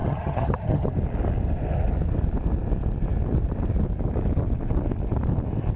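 Helicopter rotor and engine running steadily, mixed with wind buffeting the microphone.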